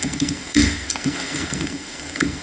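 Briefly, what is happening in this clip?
Sparse keystrokes on a laptop keyboard.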